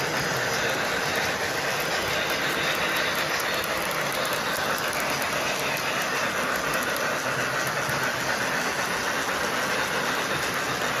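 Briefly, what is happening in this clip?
Lionel Legacy 2-6-0 Mogul O-scale model steam locomotive running steadily at slow speed, its train sound holding even throughout.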